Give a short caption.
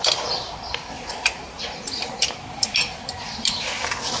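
Sharp metallic clicks and clinks of rear drum-brake hardware on a Nissan B-series car (shoe, springs and parking-brake lever) being pried and worked loose with pliers. They come irregularly, about fifteen in all.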